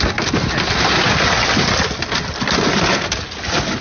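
Ice cubes and fish shifting and clinking in a boat's fish box as hands dig through the catch, with scattered sharp clicks.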